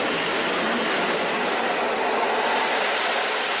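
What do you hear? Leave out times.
EP07 electric locomotive and its InterCity passenger coaches passing at speed: a steady rolling rush of wheels on rail, with brief high wheel squeals.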